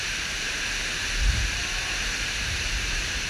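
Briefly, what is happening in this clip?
Steady rush of a waterfall heard close up in a narrow rock gorge.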